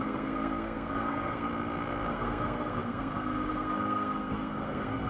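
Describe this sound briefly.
Motorcycle engine running at a steady speed.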